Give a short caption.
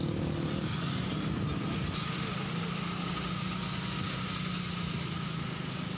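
Road traffic noise in slow, congested traffic: vehicle engines running steadily.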